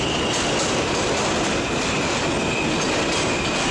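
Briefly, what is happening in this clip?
New York City subway trains on an elevated steel line: an M train of R160A cars pulls out and other trains run in on the adjacent tracks. The steel wheels clatter over rail joints, and a high wheel squeal rises and fades several times.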